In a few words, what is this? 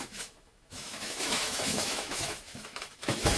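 foam packing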